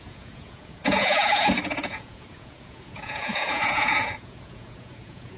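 A cat making three vocal sounds, each about a second long and about two seconds apart, the second one the loudest.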